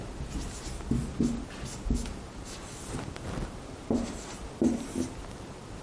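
Marker pen writing on a whiteboard: faint strokes with a few short squeaks, clustered about a second in and again around four to five seconds in, as numbers and brackets are drawn.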